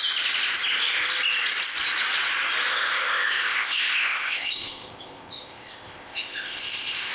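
Many small birds chirping and singing at once, a dense chorus of short high chirps that thins out suddenly about four and a half seconds in and builds up again near the end.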